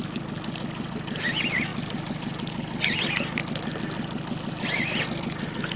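Boat motor running with a steady low hum. Three short, wavering higher-pitched sounds come over it about a second and a half apart.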